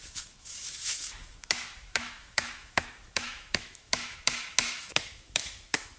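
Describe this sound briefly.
Hatchet chopping small pieces of wood on a log.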